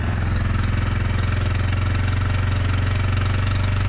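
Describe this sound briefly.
Quad bike engine held at high revs under load while towing a trailer in diff lock, the wheels spinning for lack of traction on wet grass.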